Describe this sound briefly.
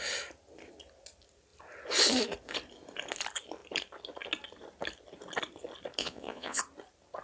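A person chewing and biting butter chicken with butter naan, close to the microphone, in irregular wet mouth sounds and clicks with a few louder bites.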